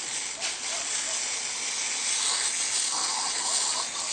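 Compressed-air blow gun hissing steadily as it blows soot, ash and sand off freshly cast aluminum skulls.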